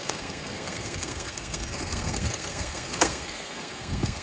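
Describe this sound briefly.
A grill net waved hard to fan a campfire, making soft irregular whooshes over a steady hiss of wind and surf.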